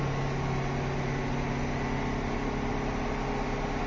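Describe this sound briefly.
Reciprocating refrigeration compressor driven by an electric motor, running steadily: a loud, even machine drone with a constant hum. It is the one compressor in service, with the other two units standing idle.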